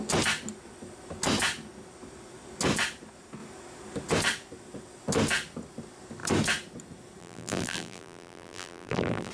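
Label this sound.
brad nailer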